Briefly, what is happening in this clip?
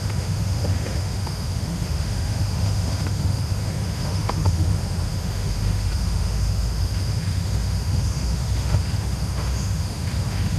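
Steady high-pitched insect drone over a low rumble.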